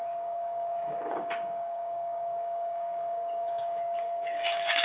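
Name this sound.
bottle and cups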